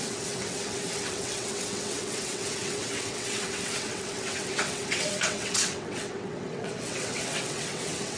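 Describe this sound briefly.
Charcoal rubbing and scraping across a large sheet of paper, with the paper rustling under a body shifting on it, over a faint steady hum.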